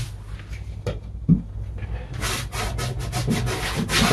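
A worn one-inch flat brush scrubbing oil paint onto canvas in short, quick repeated strokes, several a second, which start after about two seconds of near quiet.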